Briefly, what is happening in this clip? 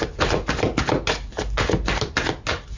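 A deck of tarot cards being shuffled by hand.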